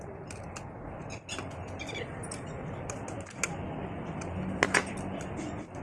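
Small metallic clicks and taps of a spanner working a brass air-hose fitting onto an air horn's valve body, scattered irregularly with a sharper double click about four and a half seconds in, over steady background noise.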